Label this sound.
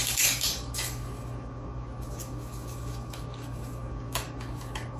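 card pack wrapper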